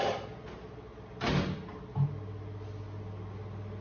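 A door shuts with a loud thud just under one and a half seconds in, a click follows, and then a dial-controlled microwave oven starts running with a steady low hum.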